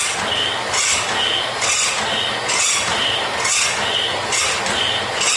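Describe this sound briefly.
A Marvel power hacksaw and a Harbor Freight metal-cutting bandsaw both running, cutting half-inch stainless steel bar dry, without lubrication.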